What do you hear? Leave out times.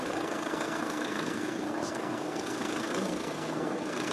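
City street ambience.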